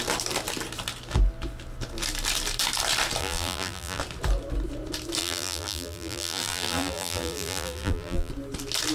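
Plastic wrapping on a box of trading cards crinkling and tearing by hand, in several bursts with short pauses between them.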